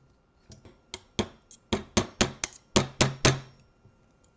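Small hammer tapping a pin into a Crosman PumpMaster 760 air rifle, metal on metal, with the gun resting on a steel weight plate. About nine quick taps roughly a quarter second apart, the last few the loudest.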